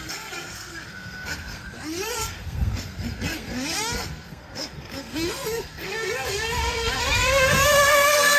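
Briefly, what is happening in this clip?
Radio-controlled off-road racing cars running on a dirt track. Their motors whine in pitch sweeps that rise and fall with the throttle.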